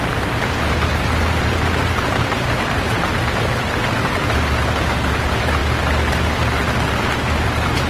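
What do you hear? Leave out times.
Rain in a forest.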